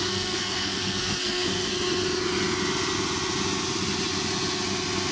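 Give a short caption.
Motorcycle engine revved up and held at high revs for a long stretch during a rear-tyre burnout, the note steady and unbroken.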